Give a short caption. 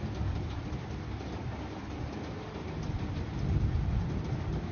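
Heavy rain falling steadily.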